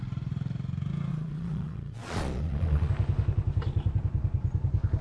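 A small engine running with a low, steady note. About two seconds in there is a brief rushing noise, after which the engine sound is louder and pulses rapidly.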